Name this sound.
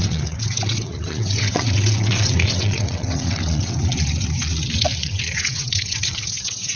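watering can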